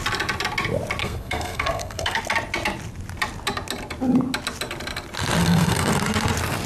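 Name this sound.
clicks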